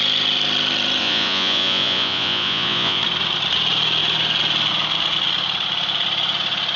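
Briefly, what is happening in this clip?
Black 1993 Craftsman lawn tractor's 18 hp Briggs & Stratton engine running steadily under load as it drives, with a steady high-pitched whine over the engine note.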